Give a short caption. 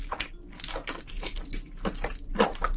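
Close-miked biting and chewing of red-sauced fried chicken.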